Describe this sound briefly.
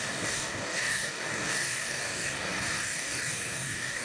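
LPG cylinders venting gas under pressure through their valves, the gas burning in tall jet flames: a steady, loud hissing rush.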